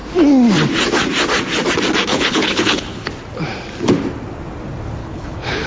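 Frozen snow and ice being scraped off a car in quick, rapid strokes, then sparser scrapes with a sharp click about four seconds in.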